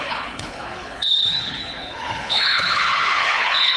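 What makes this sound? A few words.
volleyball game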